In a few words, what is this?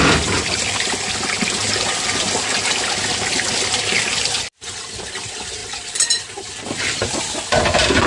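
water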